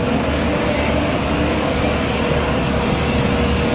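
Aircraft engines running, a steady low rumble with a constant hum, neither rising nor falling.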